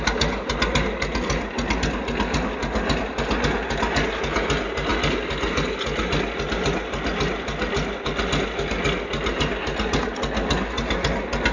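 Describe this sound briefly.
Harley-Davidson WL 45 cubic-inch flathead V-twin idling with a steady, uneven 'patataj-patataj' beat.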